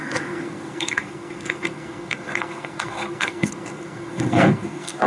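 Small objects being handled on a tabletop: a scatter of light clicks and taps, a brief rub about four and a half seconds in, then a sharp knock with a short ring just after, over a faint steady hum.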